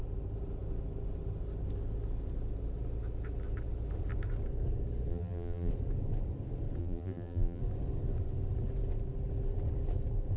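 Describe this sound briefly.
Fiat Ducato van heard from inside its cab while driving: a steady engine hum over a continuous low road rumble.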